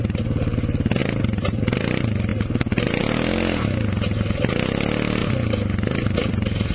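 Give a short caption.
2011 Suzuki King Quad 750 ATV's single-cylinder four-stroke engine running hard under load.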